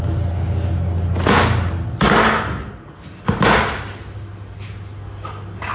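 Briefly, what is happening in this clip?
Irregular knocks and clicks of a hose reel's steel frame tubes and plastic side frames being handled and pushed together.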